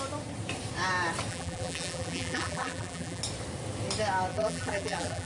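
Squid and chives being stir-fried in a steel wok: a steady sizzle, broken by repeated irregular scrapes and clacks of a metal spatula against the wok as the food is tossed.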